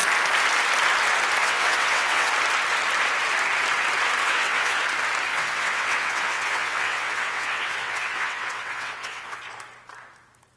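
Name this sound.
applause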